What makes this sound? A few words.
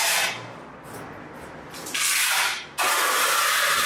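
trowel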